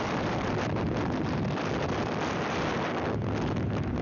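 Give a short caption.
Heavy wind buffeting the microphone of a cruiser motorcycle at highway speed, with the motorcycle engines running steadily underneath.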